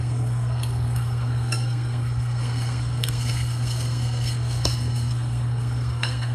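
A metal fork clinking and scraping on a plate about half a dozen times while someone eats, over a steady low hum.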